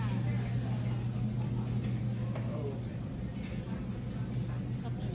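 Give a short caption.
Restaurant ambience: a steady low hum with indistinct voices of other diners in the background.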